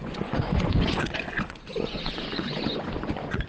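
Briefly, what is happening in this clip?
Water sloshing and splashing in the shallows as a hooked trout is played to the bank and a landing net is dipped into the water, with a few sharp knocks.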